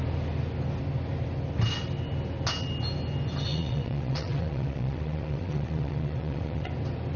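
Steady low background hum with a few light clinks, about one and a half, two and a half and four seconds in.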